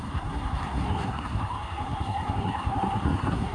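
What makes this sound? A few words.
motorcycle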